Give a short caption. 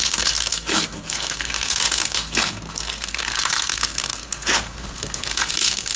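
Crunchy bead-filled slime squeezed and kneaded by hand, with dense, rapid crackling and popping.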